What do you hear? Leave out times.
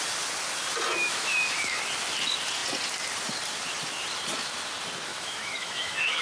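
Forest ambience: a steady outdoor hiss with birds chirping on and off.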